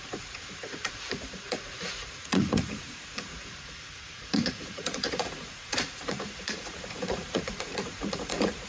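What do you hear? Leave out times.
Irregular small clicks and taps of a screwdriver and screws against the plastic cover of a GM truck's windshield wiper motor as the cover is fastened back on.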